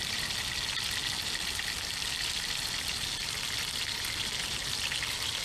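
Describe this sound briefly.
Bacon frying in a pan: a steady sizzle.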